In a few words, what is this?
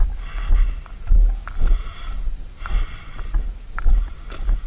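breathing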